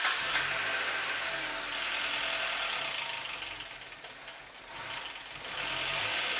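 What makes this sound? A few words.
car engine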